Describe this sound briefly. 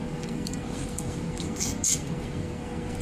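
Eating by hand: mouth and finger sounds of chewing rice, crab and coconut-cooked cassava leaves, with short scattered clicks of lips and fingers.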